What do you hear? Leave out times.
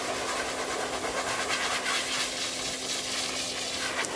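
Dog grooming blower running steadily: a loud rush of air with a steady motor hum underneath, swelling and easing as the nozzle is moved over the dog's coat to blow the water out of it.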